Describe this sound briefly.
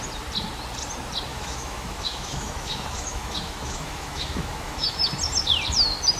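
Yellow bunting singing.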